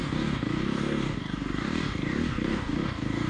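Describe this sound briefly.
Honda CRF250R dirt bike's single-cylinder four-stroke engine heard from on board while riding, the revs rising and falling over and over. Frequent short knocks come from the bike riding over rough, rutted snow.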